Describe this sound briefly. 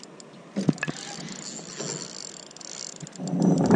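A fishing reel ticking rapidly, its ratchet clicking as line is wound or drawn, with a few louder bursts of noise.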